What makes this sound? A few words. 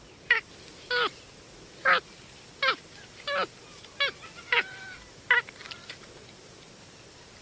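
monkey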